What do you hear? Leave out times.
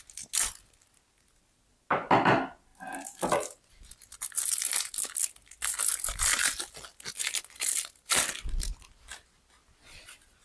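Plastic wrapping being torn and peeled off a pack of game cards by hand, crinkling in uneven bursts.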